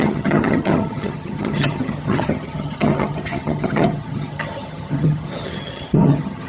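Scattered knocks, clicks and rustling as belongings are picked up and moved about in a small room, with a louder thump near the end.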